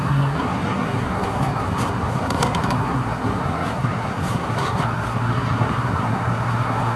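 Steady low rumble with a faint hum under it, and a few faint clicks scattered through it.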